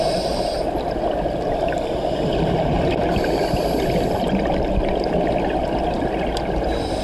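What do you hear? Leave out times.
Underwater sound of scuba regulator breathing.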